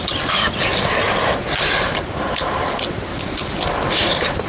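Eating sounds: soft clicks and short scrapes as peeled boiled eggs are handled and bitten into.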